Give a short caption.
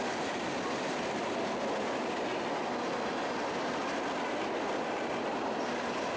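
Norfolk Southern freight train passing close by.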